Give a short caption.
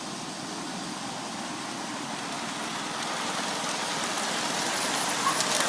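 G-scale model train running along outdoor track: a steady rolling rattle that grows louder as it approaches and passes close.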